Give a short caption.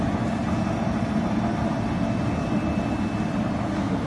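Steady hum and rumble of running factory machinery, with a faint steady tone above it; no punch strokes are heard.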